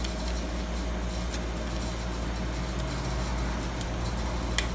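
Steady low background hum, with a few faint clicks and light taps as the lock's base plate and flex cable are handled, a sharper click near the end.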